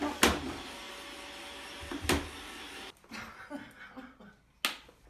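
Robot vacuum cleaner running with a steady hum and a faint whine, cut off abruptly about two and a half seconds in; a few sharp knocks sound over it, the loudest near the start.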